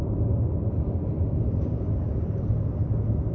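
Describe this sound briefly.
Steady low rumble of a car driving at highway speed, heard from inside the moving car: tyre, road and engine noise.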